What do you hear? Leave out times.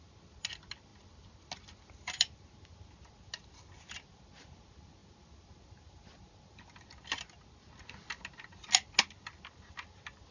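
Scattered small clicks and taps from a die-cast toy garbage truck being handled.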